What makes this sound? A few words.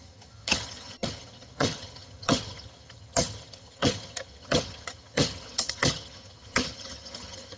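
chopping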